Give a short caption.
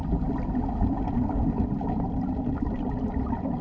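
Muffled underwater noise heard through a dive camera's housing: a scuba diver's regulator breathing.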